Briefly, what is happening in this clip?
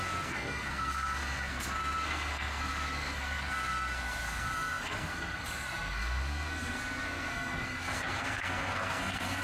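SDLG wheel loader's diesel engine working as it pushes dirt and rock, its low note rising and falling as the load and revs change.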